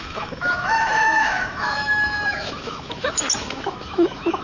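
A rooster crowing: one long call of about two seconds, starting about half a second in. Two sharp clicks follow about three and a half seconds in, louder than the crow.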